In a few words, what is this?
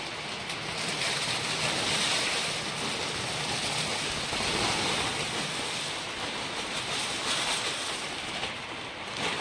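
water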